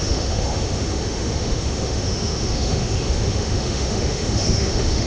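Steady running noise of a moving passenger train heard from an open coach door, with a bird's thin high whistle sliding downward, repeated three times about two and a half seconds apart.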